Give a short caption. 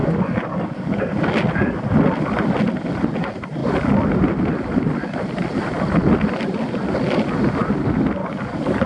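Wind buffeting the microphone of a camera mounted on a moving car's roof, a loud, uneven rumble and hiss mixed with the car's road noise.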